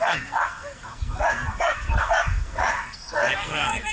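A dog barking over and over, roughly two short barks a second, with voices in the background.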